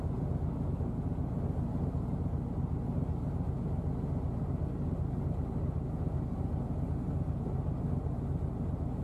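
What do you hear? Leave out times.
Ship's diesel engine running steadily underway: a loud, even low drone with a fast, regular throb.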